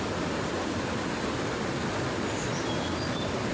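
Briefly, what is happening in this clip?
Steady rush of water from a swollen, flooded river, an even noise that holds without a break.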